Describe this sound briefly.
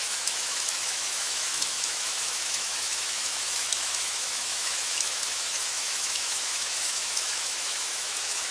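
Steady rain falling: an even hiss with scattered small ticks of drops.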